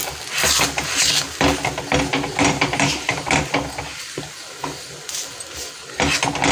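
A hand pressing and patting bajra dough flat on a greased iron tawa: irregular soft slaps and rubbing scrapes, busier in the first few seconds and again near the end.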